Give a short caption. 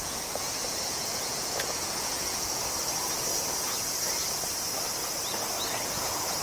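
A steady, high-pitched chorus of insects, with a few brief low bumps on the microphone.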